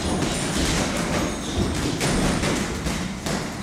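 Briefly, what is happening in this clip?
Boxing gloves thudding in irregular runs of punches on pads and bodies, with shuffling footwork on the ring canvas, over a steady low rumble of gym noise.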